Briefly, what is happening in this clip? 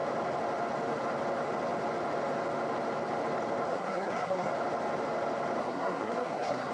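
Milling machine running steadily while it bias-bores the valve port bowls of a cast-iron Cummins 5.9 cylinder head.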